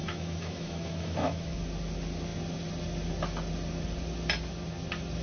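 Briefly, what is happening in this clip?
Diced bacon and onion sizzling in oil in a non-stick pan while a plastic spatula stirs and scrapes through them.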